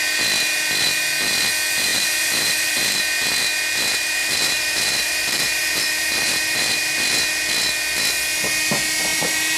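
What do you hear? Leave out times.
Electric mini grinder running with a steady high whine, its burr grinding inside the port of an aluminium motorcycle cylinder head to smooth off the rough cast 'orange peel' surface.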